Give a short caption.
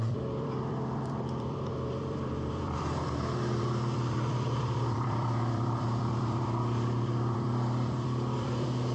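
An engine running steadily at a constant speed.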